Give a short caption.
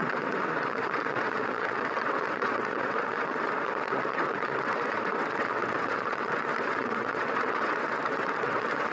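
A car driving in the rain: steady road and engine noise mixed with rain spattering on the car.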